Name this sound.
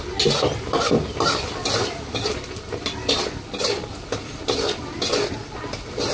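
spatula in wok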